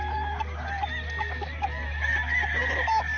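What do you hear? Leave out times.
Many gamefowl roosters crowing and clucking at once, their calls overlapping without a break, over a steady low hum.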